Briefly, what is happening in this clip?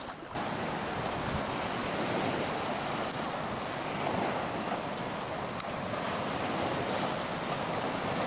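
Fast mountain river rushing through whitewater.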